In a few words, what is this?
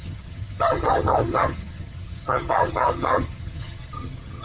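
dog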